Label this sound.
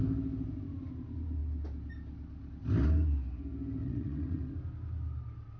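car engine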